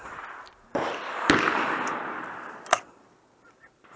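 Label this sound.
shotgun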